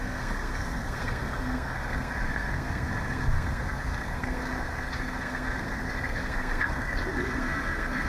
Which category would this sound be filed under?
Soundscapes > Nature